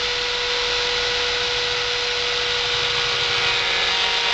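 Router and woodturning lathe running on a homebuilt copier-lathe setup: a steady motor whine with hiss and no cutting strokes.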